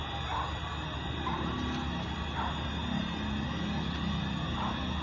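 Emergency vehicle sirens in the distance, rising and falling in pitch over a steady low background rumble.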